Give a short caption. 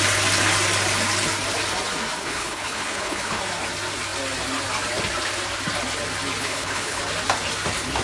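Fresh water pouring from a hose into a large aquarium, splashing steadily onto the water surface.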